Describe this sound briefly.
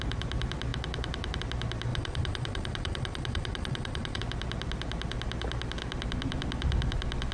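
Rapid, steady ticking.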